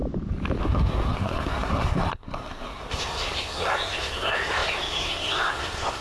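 Wind buffeting the microphone with a low rumble, then after a sudden cut about two seconds in, a quieter stretch of birds chirping and calling.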